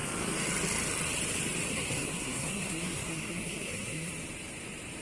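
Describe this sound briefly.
Passing cars on a street.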